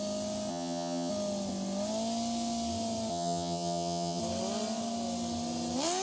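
Two drag-racing sportbike engines held at a steady high rev on the starting line, the pitch stepping up slightly about one and a half seconds in. Near the end the revs climb sharply as the bikes launch.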